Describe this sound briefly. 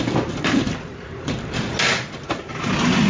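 Slats of a window blind clicking and clattering as they are pushed aside by hand.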